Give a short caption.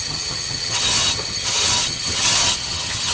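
Wire wheel brush on a bench motor scouring the teeth and shaft of a differential pinion gear.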